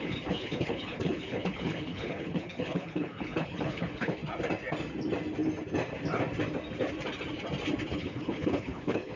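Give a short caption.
Indian Railways passenger train (the Unchahar Express) heard from on board while moving: wheels running over the rails with a steady rumble and hum, broken by many short clicks and knocks.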